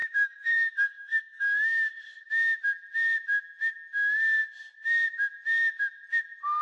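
Whistled tune: a high, clear tone in short phrases, flicking between two close notes. Near the end it drops to a lower note and steps back up.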